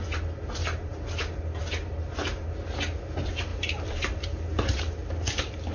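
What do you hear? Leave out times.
Flip-flops slapping against the feet and the floor as a person walks down a hallway.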